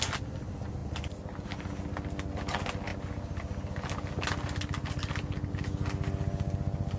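Thin plastic food packaging crinkling and rustling in the hands as vacuum-sealed vegetables are unwrapped and laid out, in scattered crackles. Under it runs a steady low pulsing hum.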